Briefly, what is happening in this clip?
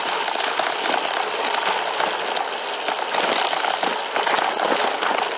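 SCOTT Addict Gravel 10 gravel bike rolling fast over a loose-rock dirt road: tyres crunching on gravel and the bike rattling, with many small knocks from stones and bumps.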